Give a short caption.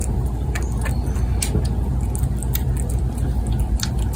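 Tabby cat eating wet food from a plate.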